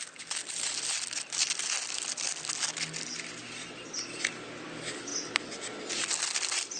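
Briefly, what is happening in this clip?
Unboxing handling noise: a cardboard box and plastic packaging rustling and crinkling as they are opened. Scattered sharp clicks and knocks come from a plastic foam-dart blaster being handled and loaded.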